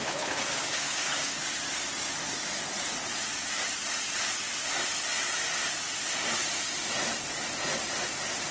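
Pressure-washer wand spraying a high-pressure water jet into the metal housing of a tilted-back kitchen exhaust fan: a steady, loud hiss of spray.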